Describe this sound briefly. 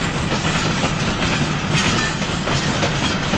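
Simplon-Orient Express carriages rolling past, their wheels clicking over the rail joints over a continuous low rumble.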